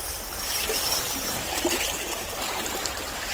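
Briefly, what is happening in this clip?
Sea water lapping and trickling among shoreline rocks, a steady wash with a low rumble beneath it.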